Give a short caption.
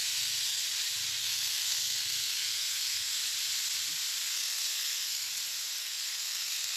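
Marinated pork sizzling steadily as it stir-fries in a large aluminium wok, a continuous hiss.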